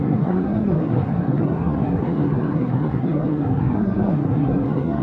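Steady, even rumbling noise, mostly low-pitched, with no breaks or changes.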